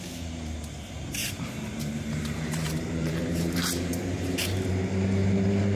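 Truck engine running, its hum slowly climbing in pitch and growing louder toward the end, with three short clicks along the way.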